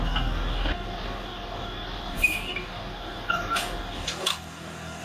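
Land Rover Discovery 3's TDV6 diesel engine idling steadily, with a few sharp metallic clinks and a brief hiss as the car is let down off its jack stands.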